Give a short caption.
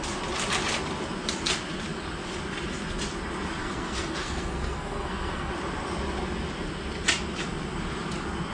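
Canister camping stove burner running with a steady hiss, with a few sharp clicks and knocks of a frying pan and utensils handled on and around it.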